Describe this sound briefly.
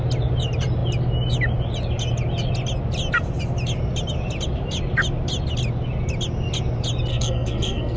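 American robin nestlings begging.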